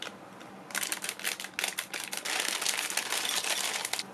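Plastic packet of dry instant flat noodles crinkling in the hands, then the dry noodles pouring out of the bag and rattling into a bowl as a dense patter of clicks that cuts off suddenly near the end.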